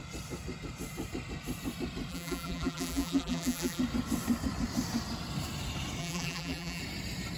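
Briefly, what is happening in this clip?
Saddle-tank steam locomotive working a train past at speed.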